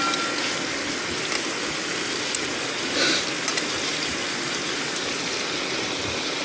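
Steady hiss from a frying pan on a camping gas stove, with a sharp, ringing metal clink at the start and a few light clicks and a rustle of handling.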